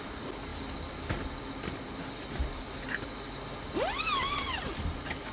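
Night insects, crickets by their sound, keep up one steady, unbroken high-pitched trill. About four seconds in, a single short whine rises, wavers and falls, lasting about a second.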